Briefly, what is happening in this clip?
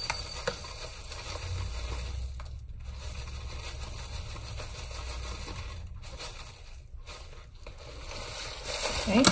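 Dry dewaxed shellac flakes poured from a crinkling plastic pouch into a glass jar, the flakes ticking against the glass.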